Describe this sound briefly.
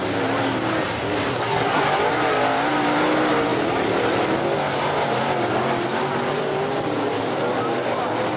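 A field of dirt late model race cars running laps, several V8 engines at high revs at once. Their pitches rise and fall as the cars accelerate down the straights and lift for the turns.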